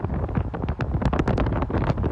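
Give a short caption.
Strong wind buffeting the microphone: a loud rushing noise with a deep rumble underneath and dense, rapid crackling all through it.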